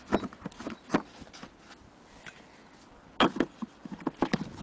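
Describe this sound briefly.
Irregular knocks, taps and clicks from an antique fitted rosewood vanity box and its fittings being handled and turned over.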